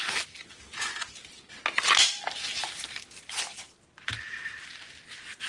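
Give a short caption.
Gloves rustling and crinkling as they handle a Taurus TX22 pistol.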